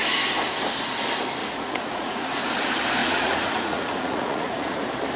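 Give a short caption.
Passenger train rolling along the track: a steady rumble of wheels on the rails, with thin, faint high-pitched wheel squeal now and then.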